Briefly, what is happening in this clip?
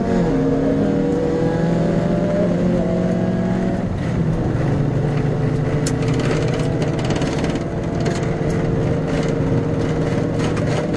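Citroën Saxo VTS's 1.6-litre four-cylinder engine heard from inside the cabin at track pace, revs climbing and dropping several times.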